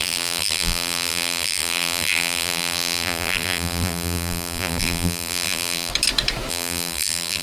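Open-end wrench on an exhaust header bolt, giving scattered light metal clicks and ticks as it slips and catches on the bolt head, with a sharper click near the end.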